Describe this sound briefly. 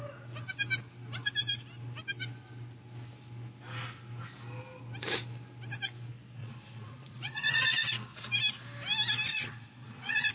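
Newborn Nigerian Dwarf goat kids bleating in short, high calls again and again.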